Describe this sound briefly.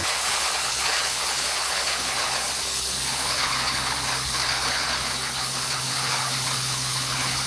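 Avant 635 articulated mini loader running steadily with its front rotary snow brush spinning at high speed: a steady engine hum under the hiss of snow being swept and thrown.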